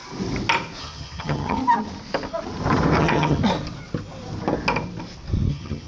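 Irregular knocks, clatter and rustling as wooden barn pen boards and a gate are handled and someone moves through, with a few sharp clicks about a half, three, and four and a half seconds in.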